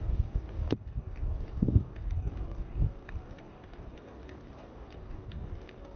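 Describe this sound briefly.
Riding noise of Hase Kettwiesel recumbent trikes on an asphalt path: tyres rolling with chain and frame clicks and rattles, over a low rumble of wind on the microphone.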